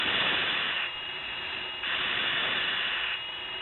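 Static hiss on a Su-35 fighter's cockpit radio channel between transmissions, stepping louder and softer every second or so.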